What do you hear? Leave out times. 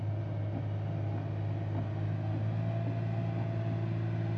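Bulldozer's diesel engine running steadily under load.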